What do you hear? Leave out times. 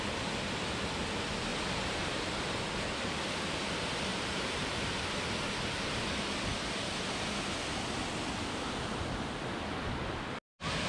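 A waterfall rushing steadily, heard close up as a dense, even roar of water pouring over rocks.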